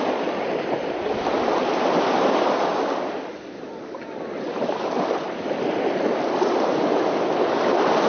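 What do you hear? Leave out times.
Small waves breaking and washing up a sandy beach.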